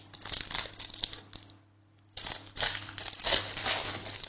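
Foil wrapper of a Panini Prizm soccer card pack crinkling as it is torn open by hand. It comes in two bouts with a short pause between.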